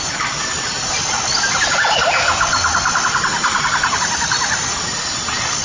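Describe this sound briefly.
Several birds calling over a steady, high-pitched insect drone.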